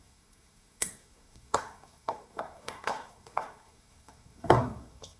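Pliers and a cut USB cable being handled: a series of short, sharp clicks and taps, then a louder knock about four seconds in.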